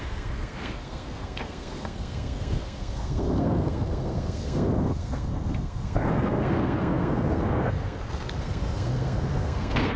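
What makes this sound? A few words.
wind noise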